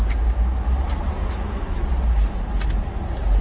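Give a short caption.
Chewing a mouthful of food, with a few sharp clicks of a spoon against a stainless steel lunch container, over a steady low rumble.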